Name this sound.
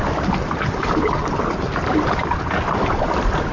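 water lapping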